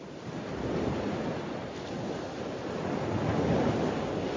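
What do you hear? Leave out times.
Ocean surf washing in a few slow swells.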